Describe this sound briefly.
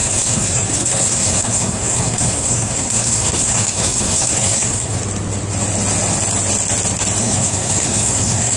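Gas stove burner flame running steadily with scattered faint crackles as marinated chicken on a skewer chars directly in the flame.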